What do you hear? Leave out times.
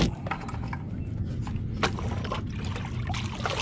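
A few sharp knocks of gear being handled in a boat.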